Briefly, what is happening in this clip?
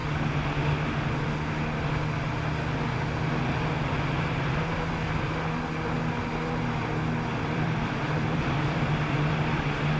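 Jet ski engine running at a steady low speed.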